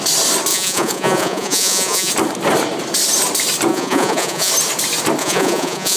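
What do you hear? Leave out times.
Automatic stainless steel hinge-rolling press running, its die striking in a quick, fairly even series of metallic knocks.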